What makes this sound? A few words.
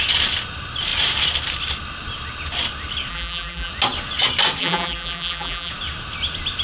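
aluminium foil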